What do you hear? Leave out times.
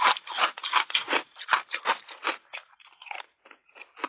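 A person biting and chewing hard block ice: a dense run of sharp, rapid crunches.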